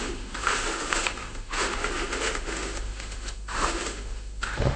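Cardboard pieces of a Moomin jigsaw puzzle being stirred and sifted by hand in their box, a continuous clattering rattle that comes in uneven bursts with brief pauses.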